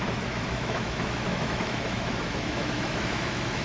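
Steady low rumble and hiss of an idling car, heard from inside the cabin.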